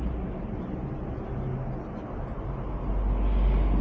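Steady low rumble of motor-vehicle engines and traffic noise, growing louder about three seconds in.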